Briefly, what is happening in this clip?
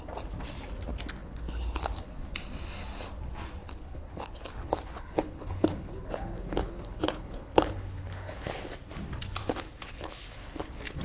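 Close-miked chewing and biting of food, with many short, scattered crunches and mouth clicks, from people eating dhido, mutton and rice by hand.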